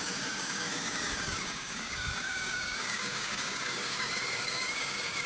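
Motor-driven grain mill crushing malted barley and grain, running steadily with a wavering whine over the grinding noise, then cutting off suddenly near the end.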